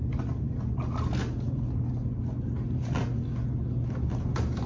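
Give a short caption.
Maine Coon kittens scuffling about in play: scattered light scratches and taps.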